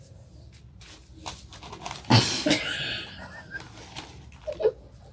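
Breathy laughter from a woman: a run of short puffs of air, loudest about two seconds in.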